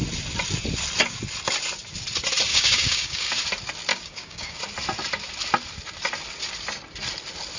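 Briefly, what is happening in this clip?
Aluminium foil crinkling irregularly as it is folded and pressed by hand into a wrapped parcel.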